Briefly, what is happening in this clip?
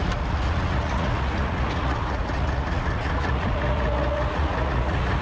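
Engine of an orange SAME tractor running steadily as the tractor drives along, heard close up from behind the seat.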